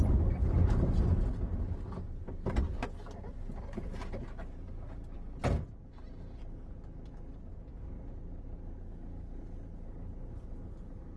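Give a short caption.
Vehicle running over a rough dirt road, heard from inside the cabin.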